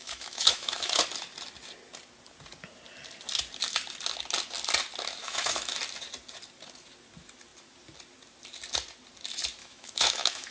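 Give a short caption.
Foil trading-card pack wrappers crinkling and tearing as packs are opened and the cards handled, in soft irregular rustles with quiet gaps.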